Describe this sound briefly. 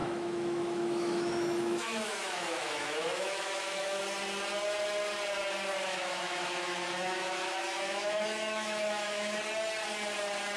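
SIP panel groove-milling machine running with a steady hum.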